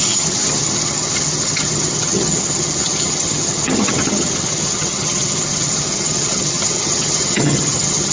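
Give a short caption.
Garfish fillets sizzling in hot olive oil in a non-stick frying pan: a steady high hiss with a few sharp clicks.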